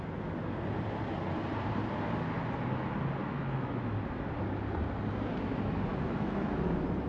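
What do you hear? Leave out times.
Street traffic: motor vehicle engines running close by over a steady road rumble, their low tone shifting as they move.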